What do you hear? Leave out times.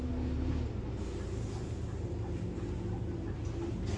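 Inside a Scania N230UD double-decker bus on the move: a steady engine and drivetrain hum with a whine that shifts in pitch as the bus changes speed.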